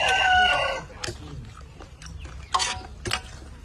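A rooster crowing, its held call ending about a second in. Then a few scattered sharp clicks and knocks, as of a metal spoon against the wok.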